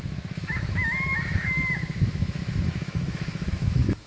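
A rooster crowing once, a call of a little over a second starting just before the first second, over a steady low rumble.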